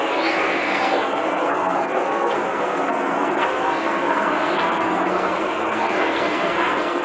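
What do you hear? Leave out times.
NASCAR Winston Cup stock cars' V8 engines running at racing speed around the oval, with cars passing and their pitch rising and falling as they go by.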